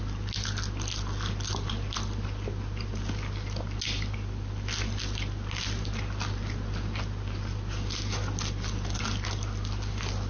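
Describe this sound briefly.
A person biting into and chewing a slice of pepperoni pizza.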